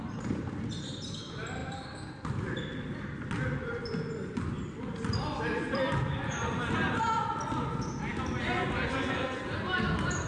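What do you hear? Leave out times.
Basketball game in a gym: a ball bouncing on the hardwood court and players' sneakers squeaking, with voices chattering in the background, all echoing in the large hall.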